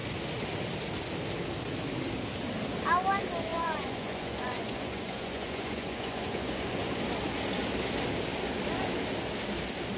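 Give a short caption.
Small hail and rain falling steadily onto a wooden deck, an even hiss of pattering that runs on without a break.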